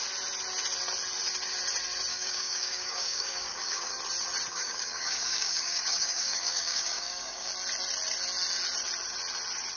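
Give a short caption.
Handheld rotary tool running with a steady high whine.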